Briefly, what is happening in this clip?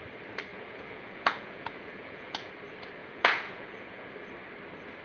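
Six sharp clicks or snaps at irregular intervals.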